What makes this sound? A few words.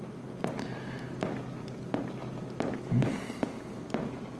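pen on whiteboard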